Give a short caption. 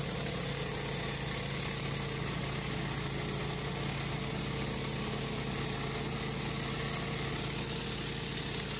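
Pressure washer's engine running steadily under the continuous hiss of high-pressure water spraying from a rotary surface cleaner onto concrete.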